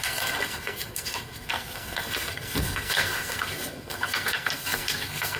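Tant origami paper crackling and rustling in quick, irregular clicks as fingers fold and press down the pleats of a tessellation twist.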